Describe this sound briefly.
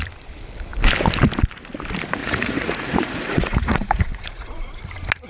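Rushing water and wind from a surfboard riding a wave, picked up by a camera held in the surfer's mouth.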